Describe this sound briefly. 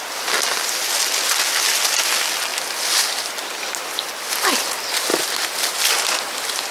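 Hand gardening in a border: soil being handled and pressed around a replanted shrub.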